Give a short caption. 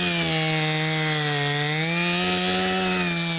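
Stihl MS 250 two-stroke chainsaw at high revs cutting through a coconut palm trunk near its base, the engine pitch dipping and recovering as the chain bites.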